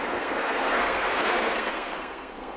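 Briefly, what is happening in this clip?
Surf on a shore.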